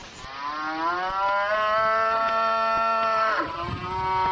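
A cow mooing: one long moo of about three seconds that drops in pitch as it ends, then another moo starting near the end.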